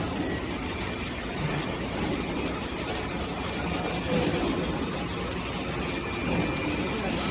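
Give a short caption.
Steady machinery noise with indistinct voices mixed in.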